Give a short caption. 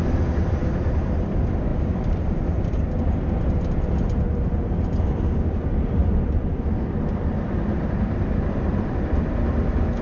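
Scania R580's 16-litre V8 diesel engine drones steadily under tyre and road noise, heard from inside the truck's cab as it drives.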